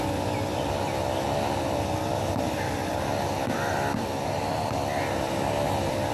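Basketball bouncing on a hard outdoor court as it is dribbled: four sharp bounces, irregularly spaced, between about two and a half and five seconds in. A steady wavering drone continues underneath.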